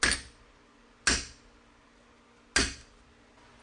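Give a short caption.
A steel hammer strikes the face of a ball-peen hammer held against a bent aluminium part clamped in a vise, driving the metal back flat.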